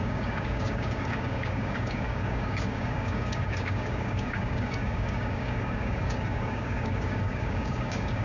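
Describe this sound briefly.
Leftover frying oil with bits of fried pork sizzling faintly in a nonstick wok, with scattered small pops and clicks over a steady low hum.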